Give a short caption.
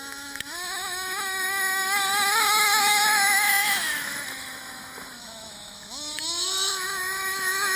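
Hobao Hyper 7 nitro RC buggy's .21 two-stroke glow engine, heard close from a camera on the car, revving up in about five throttle bursts and dropping back to idle between them.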